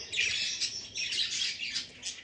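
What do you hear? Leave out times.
A flock of budgerigars chattering and warbling without pause, many birds' chirps overlapping in a dense high-pitched stream, with brief lulls.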